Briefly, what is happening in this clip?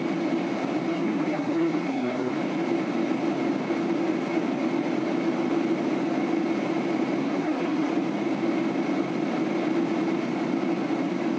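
Steady cabin noise inside a Boeing 767-300 airliner in flight: the constant drone of engines and rushing air, with a strong low hum and a faint high tone.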